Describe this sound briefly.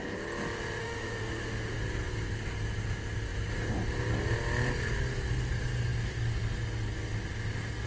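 Snowmobile engine revving up and down over and over as it rides, heard close from the rider's seat.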